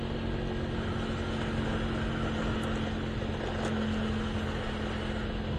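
Steady engine hum with road and wind noise from a vehicle cruising along a city street; the engine note stays even, growing slightly louder about three and a half seconds in.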